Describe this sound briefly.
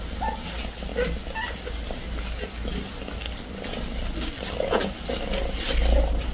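British Shorthair cat purring steadily.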